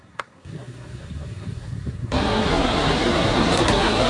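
Two sharp hand claps at the start. About two seconds in, a loud, steady rushing noise of wind and surf sets in abruptly.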